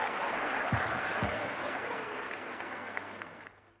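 Audience applauding, fading out near the end.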